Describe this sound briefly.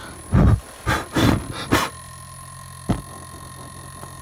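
Disposable lighter being flicked several times: sharp clicks and a run of short scraping rasps from the flint wheel.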